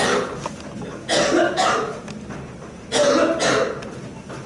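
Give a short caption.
A person coughing close to the microphone.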